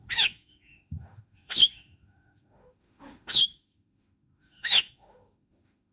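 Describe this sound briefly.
A Javan myna calling loudly and persistently.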